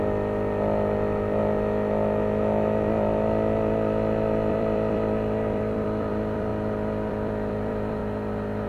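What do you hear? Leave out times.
Motorized bicycle's small engine running steadily while riding.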